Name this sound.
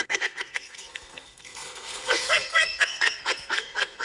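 laughter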